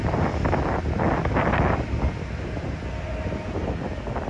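Wind buffeting the microphone in gusts, heavier in the first two seconds, over the steady low rumble of slow-moving BNSF diesel freight locomotives.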